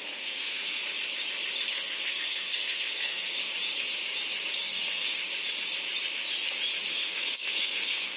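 Nature ambience: a steady high-pitched hiss with a few short, high chirps, the sharpest about seven and a half seconds in.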